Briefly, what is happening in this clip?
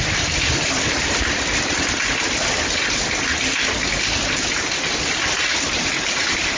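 Heavy downpour: a steady rain hiss with a dense patter of drops striking nearby surfaces.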